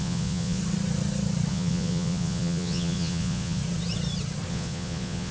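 Steady outdoor background hiss with a low hum, and two brief high chirping calls about a second apart near the middle.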